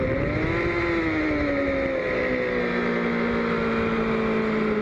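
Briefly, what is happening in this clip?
BMW S1000RR's inline-four engine running hard under the rider, with steady wind rush. Its note climbs and drops several times as it is shifted up and down.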